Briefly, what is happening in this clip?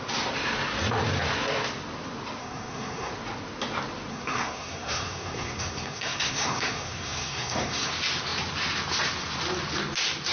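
Hands handling potted plants and plastic pots: soft rustling and scattered light plastic knocks and clicks.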